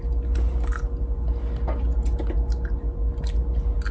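A person chewing fresh blueberries, with soft, irregular mouth clicks. A steady low hum runs underneath.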